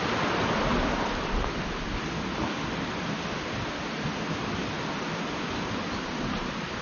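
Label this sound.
ambient noise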